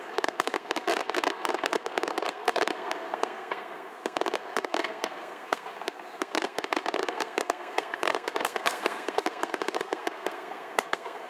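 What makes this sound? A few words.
fireworks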